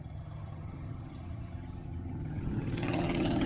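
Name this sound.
vehicle engine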